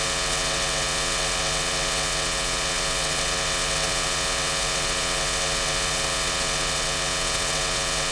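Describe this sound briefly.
Steady electrical buzz with many even overtones, unchanging throughout: interference noise that the uploader puts down to the power inverter running the lights.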